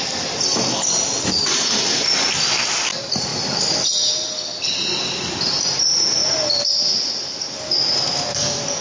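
Indoor basketball game: sneakers squeak in short, high, repeated squeaks on the hardwood court, with a ball bouncing and players' voices calling out in the gym hall.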